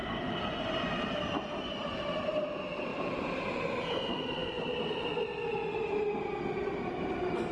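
Škoda Varsovia metro train braking into a station: its electric traction drive whines in several tones that fall steadily in pitch as it slows, over a steady rumble of wheels on rail.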